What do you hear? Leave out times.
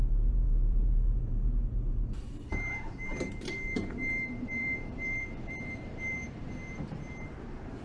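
Low rumble inside a KTX-EUM high-speed train as it comes into the station.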